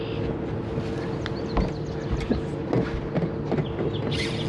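Bass boat's electric trolling motor humming steadily, with scattered light clicks and knocks of fishing tackle on the deck, one sharper knock about three seconds in. A hiss comes in near the end.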